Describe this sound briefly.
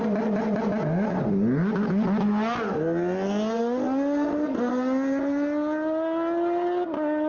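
Engine of a vehicle on a speed run at full throttle, its pitch climbing hard and dropping at each upshift, repeated over several pulls.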